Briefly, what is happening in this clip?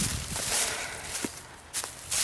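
Footsteps crunching and rustling through deep dry leaf litter.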